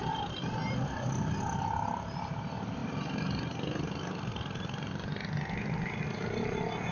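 Small vehicle engine running while moving along a road, its carburettor fed with hydrogen gas from a homemade HHO kit, under steady wind and road noise.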